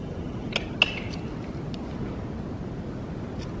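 Steady low rumble of wind buffeting a metal-sided indoor riding arena, with a couple of faint short clicks about a second in.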